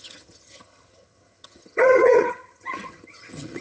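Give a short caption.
A dog barking.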